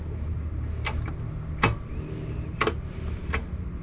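Outboard motor's mechanical shift linkage and shift shaft worked back and forth by hand, giving sharp metallic clicks about once a second at uneven intervals. A low steady hum runs underneath.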